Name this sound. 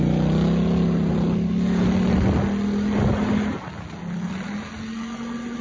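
ATV engine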